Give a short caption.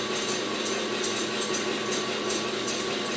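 Electric mixer running steadily at an even speed as it whips heavy cream into chantilly, with a light regular ticking over its hum.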